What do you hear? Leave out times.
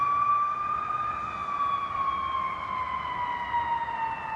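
Fire department emergency siren sounding a slow wail.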